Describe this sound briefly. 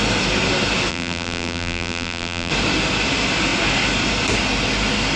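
Hot-air rework gun blowing a steady hiss of air while it heats the solder joints of a USB port on a circuit board to lift the port off.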